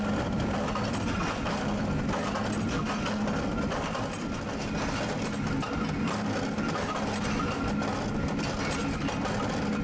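Flywheel-driven bolt-forging press and workshop machinery running steadily: a continuous low drone that pulses evenly, with many light metallic knocks and clatters as hot rod ends are worked in the die.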